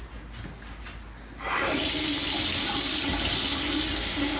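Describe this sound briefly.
A few knocks.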